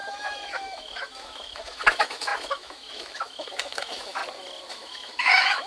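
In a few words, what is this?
chicken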